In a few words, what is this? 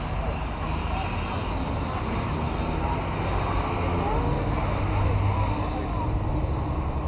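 clapping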